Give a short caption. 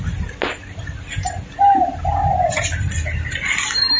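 Bird calls.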